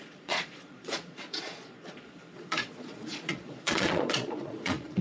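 Fridge-freezer slide mount being pushed back in: a run of separate clicks and knocks, with a louder clatter about four seconds in.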